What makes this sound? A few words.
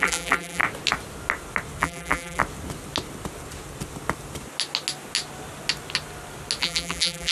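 mortar and pestle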